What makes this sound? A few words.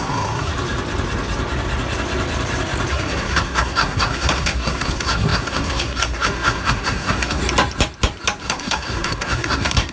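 power hammer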